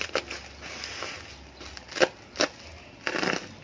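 Plastic film and bubble wrap around a parcel crinkling and crackling as fingers pick and tug at it, in a few short sharp crackles with a longer rustle past three seconds in.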